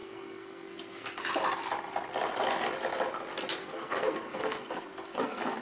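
Milky blended paan shake poured from a steel mixer jar through a metal mesh strainer into a glass bowl: a faint, uneven trickle and spatter that starts about a second in, over a faint steady hum.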